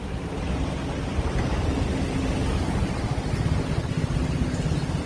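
Steady rush of flowing river water, with a low motor hum underneath.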